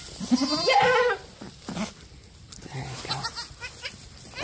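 Mini-Nubian goats bleating: a high call about a second in, and another beginning just before the end.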